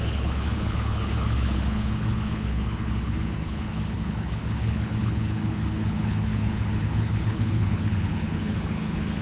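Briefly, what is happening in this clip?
Riding lawn mower engines running steadily in a low hum.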